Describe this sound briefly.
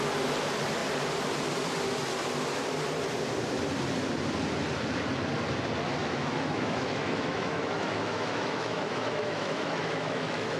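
A field of IMCA Modified dirt-track race cars' V8 engines running hard at racing speed, blending into one loud, steady drone.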